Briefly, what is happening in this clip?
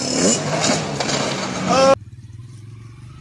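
Dirt bike engine revving hard.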